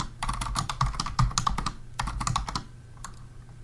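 Typing on a computer keyboard: a quick run of keystrokes that stops about three seconds in.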